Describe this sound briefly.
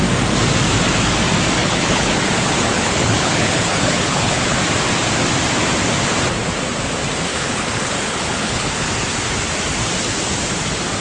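Small river running over little cascades.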